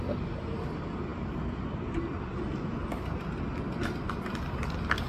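Steady low outdoor rumble, with a few faint short clicks near the end.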